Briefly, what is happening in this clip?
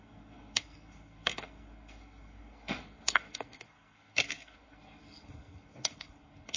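Plastic one-handed bar clamps being handled: their ratchet triggers clicking as they are squeezed and released, and clamp bodies and pine strips tapping and knocking on a wooden tabletop. Scattered sharp clicks and taps at an uneven pace.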